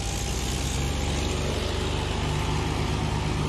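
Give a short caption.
Diesel tractor engines, a John Deere and a Mahindra 475 DI, running hard under load while pulling a stuck, sand-laden trolley free.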